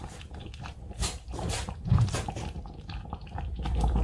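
Wooden spoon stirring thick creamy peas in a stainless steel pot: irregular wet squelches and clicks of the spoon against the pan, with a dull thump a little over one and a half seconds in.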